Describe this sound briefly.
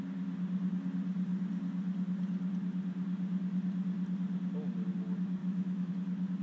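A boat motor runs at trolling speed with a steady low drone.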